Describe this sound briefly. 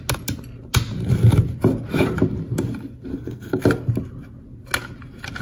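Plastic M4-style collapsible airsoft rifle stock being wrestled off its buffer tube: irregular clicks, knocks and rattles from the release lever and the stock shifting on the tube.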